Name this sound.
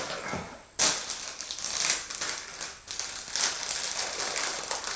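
crisp packet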